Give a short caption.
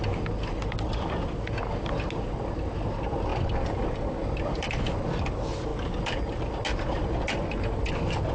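Inside the cab of a Nissan Titan pickup crawling along a rough, rocky dirt trail: a steady low rumble of engine and tyres, with frequent sharp knocks and rattles as the truck jolts over the bumps.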